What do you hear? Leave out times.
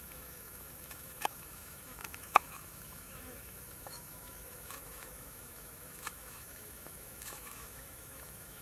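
Large knife chopping red chillies on a wooden chopping board.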